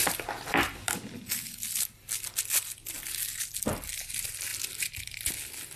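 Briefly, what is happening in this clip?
Plastic wrapping crinkling and rustling while plastic fan parts are handled, with sharp clicks and knocks.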